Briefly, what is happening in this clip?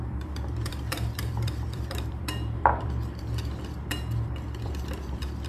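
Stainless steel wire whisk stirring yoghurt and mint purée in a ceramic bowl.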